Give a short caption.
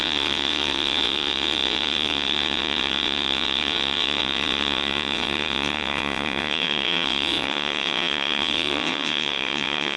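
A loaded log truck's diesel engine runs steadily under a constant rush of road and wind noise as the truck travels.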